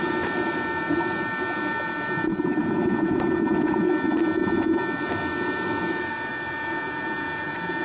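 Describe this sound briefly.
A scuba diver breathing out through a regulator underwater.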